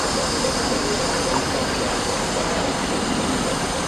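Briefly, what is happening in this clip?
Steam tank locomotive standing at rest, giving off a steady hiss of steam.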